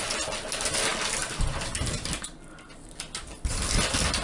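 Paper fast-food packaging being handled close to the microphone: rustling, with soft knocks about one and a half seconds in and again near the end.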